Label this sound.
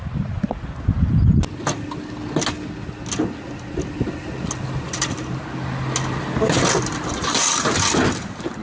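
horn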